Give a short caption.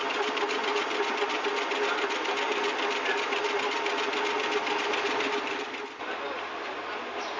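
Engine lathe running, its spinning cylinder head being faced by a cutting tool: a steady mechanical whir with a constant hum from the drive.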